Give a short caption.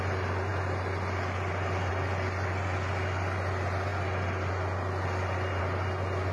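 Rotary snow blower running steadily while it clears the road: a constant deep engine drone with a steady hiss of noise over it.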